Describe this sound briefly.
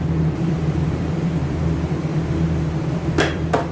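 Short metal knocks and clanks, about ten in small clusters, as the stripped case of a Toyota A442F automatic transmission and a long bar are handled on a workbench. Under them runs a steady low machine hum with a slow, even throb.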